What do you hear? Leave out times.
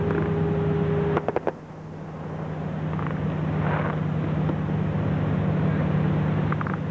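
Steady low hum of an idling engine.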